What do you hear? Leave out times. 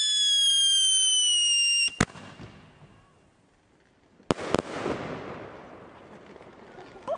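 Funke 3 Schlag Schocker consumer firework.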